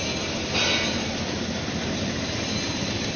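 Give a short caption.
Nut chopping machine running with a steady, even mechanical noise.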